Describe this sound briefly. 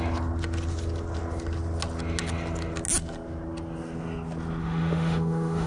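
A steady low engine hum.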